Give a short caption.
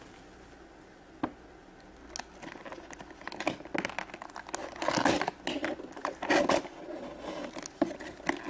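Crinkling and rustling of plastic and paper toy packaging being handled and opened by hand, full of small crackles and clicks.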